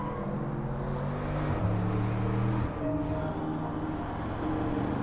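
Audi RS6 Avant (C8) with its twin-turbo V8, driving on the road: an even engine note over road noise, with a short dip in level about two and a half seconds in.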